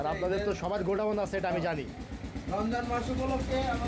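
Speech: a man talking, with a short pause about halfway through before a voice resumes, over a steady low background hum.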